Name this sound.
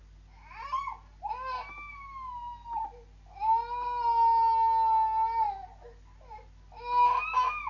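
baby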